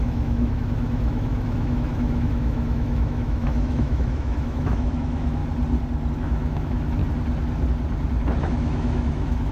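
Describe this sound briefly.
1968 International Loadstar CO-1700 truck engine idling steadily on its new spark plugs and plug wires, with a constant low hum.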